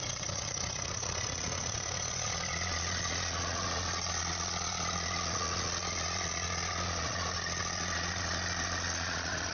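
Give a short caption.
Eicher 333 tractor's three-cylinder diesel engine running steadily under load while pulling a fully loaded trolley.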